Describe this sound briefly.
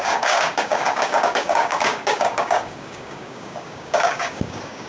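A cat handling something on the floor.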